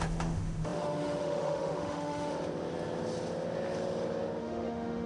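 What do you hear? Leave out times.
Race car engines.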